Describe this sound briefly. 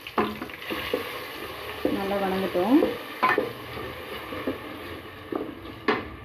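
Ginger-garlic-onion paste frying in hot oil in an electric cooker's pot, stirred with a wooden spoon: repeated knocks and scrapes of the spoon against the pot over a steady sizzle.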